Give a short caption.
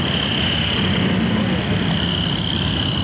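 Steady engine and road rumble of slow-moving parade vehicles.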